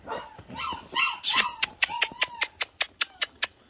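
A Boerboel dog yelping and whining, with a quick run of sharp clicks, about six a second, through the second half.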